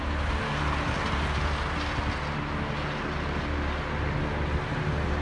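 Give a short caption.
Road noise heard inside a moving car's cabin: steady engine hum and tyre rumble, with surrounding traffic.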